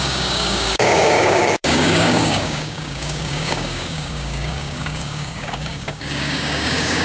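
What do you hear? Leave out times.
Off-road 4x4 engines running and revving as they climb, heard in several short clips cut one after another, one of them a Suzuki Samurai.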